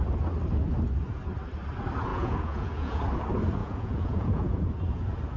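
Wind buffeting a phone's microphone in a loud, steady low rumble, over a wash of road traffic noise.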